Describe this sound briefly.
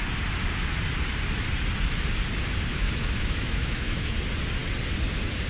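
Steady, static-like noise used as a mock 'space sound' for a moon of Jupiter: a deep rumble under a hiss. It cuts in suddenly and holds even throughout.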